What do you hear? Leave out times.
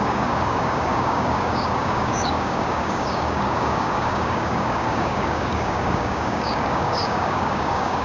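Steady outdoor background noise with a small bird chirping now and then.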